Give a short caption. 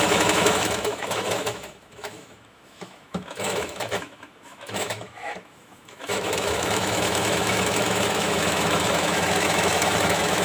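Compact electric sewing machine stitching lace trim onto fabric. It runs in spurts: a short run, several brief bursts.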